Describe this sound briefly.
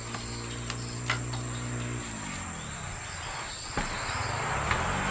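Steady high-pitched drone of insects in riverside forest.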